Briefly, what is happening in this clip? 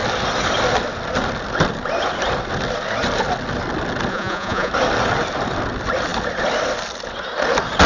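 RC car driving on packed snow, recorded by a camera mounted on the car: a steady rumble and rattle from the drivetrain, tyres and body.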